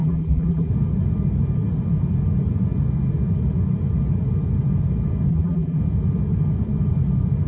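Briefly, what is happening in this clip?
Steady cabin noise inside an Embraer 195 airliner descending toward landing: an even, loud rumble of airflow and the General Electric CF34 turbofan engines, with faint steady whining tones above it.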